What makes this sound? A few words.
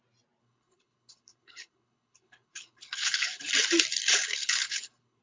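jewelry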